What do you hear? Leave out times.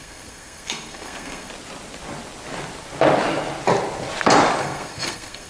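Stainless Phillips-head screw being tightened with a screwdriver into a square nut on an antenna's base mounting plate.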